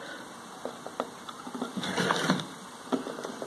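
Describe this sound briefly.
Handling sounds at a workbench as a soldering iron and a reel of solder wire are brought out and used.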